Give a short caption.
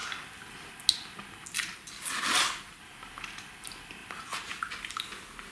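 Wet mouth sounds of sucking and licking a cola-flavoured squeeze-tube ice lolly: a string of short, separate slurps and lip smacks with quiet gaps between them.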